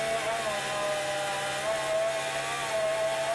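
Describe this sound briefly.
Air-powered dual-action (DA) sander running steadily as it sands the painted edge of a car hood, a constant whine that wavers slightly in pitch.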